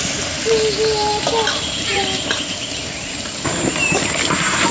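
Outdoor village ambience: a steady high insect drone with repeated short bird calls that bend in pitch. A little over three seconds in, the sound changes to scattered small clicks and crackles.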